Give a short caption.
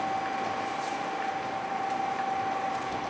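Double-shaft shredder, driven by two 30 kW electric motors through gearboxes, running under load as it tears up a cardboard bale: a steady high whine over a dense, continuous grinding noise with a few small cracks.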